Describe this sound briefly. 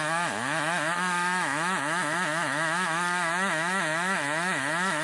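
Chinese-made copy of a Stihl 070 two-stroke chainsaw with a blunt chain ripping lengthwise along an ironwood (ulin) beam, its engine pitch wavering up and down under load.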